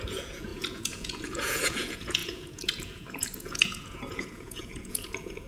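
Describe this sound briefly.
Several people eating close to the microphones: wet chewing, smacking and slurping, with irregular sharp clicks of chopsticks against dishes.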